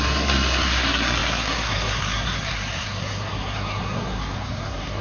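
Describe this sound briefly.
Tractor diesel engine revving.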